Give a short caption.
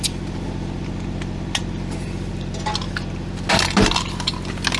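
Metal clip and buckles of a dog's harness and leash jingling as the leash is clipped on.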